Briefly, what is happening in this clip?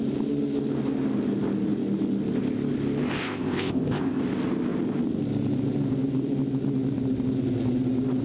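A quadcopter's electric motors and propellers buzzing close up, heard from a camera on board, the pitch stepping up and down as the throttle changes.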